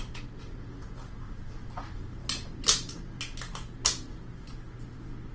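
A handful of sharp light clicks and taps, bunched about one and a half to three and a half seconds in, over a steady low hum.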